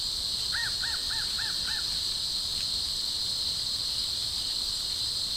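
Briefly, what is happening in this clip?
Crickets chorusing in a steady high-pitched trill, with birds calling over it.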